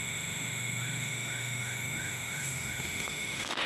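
Night insect chorus: several steady high-pitched trills, with a short chirp repeating about three times a second and a low steady hum underneath. A brief loud burst of noise comes near the end.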